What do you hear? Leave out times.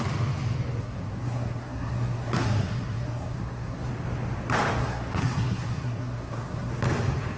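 Basketballs bouncing on a gym floor.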